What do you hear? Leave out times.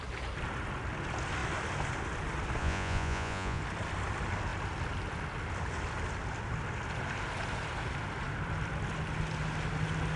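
Engines of passing powerboats running steadily over open water.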